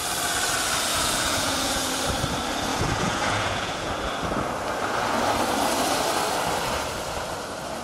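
Pickup trucks driving past, engine and tyre noise swelling and then fading near the end, with a few low thumps partway through.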